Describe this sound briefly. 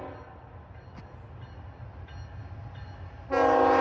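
Freight locomotive's air horn sounding the grade-crossing signal: two long blasts, a short one and a final long one, each a chord of several tones.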